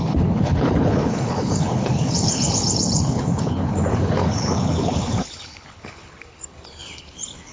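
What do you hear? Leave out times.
Scattered knocks and bumps of a coroplast kayak hull and paddle against a wooden jetty as a person gets in and out of the boat, over a steady low outdoor rumble. A bird's short high trill repeats several times.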